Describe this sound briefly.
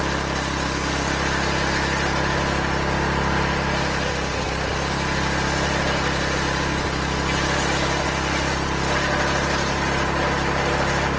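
Engine of a log-ripping saw running steadily.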